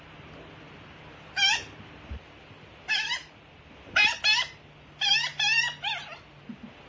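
Black-billed magpie fledgling giving a series of about seven short calls, several in quick pairs, begging as it is hand-fed with forceps.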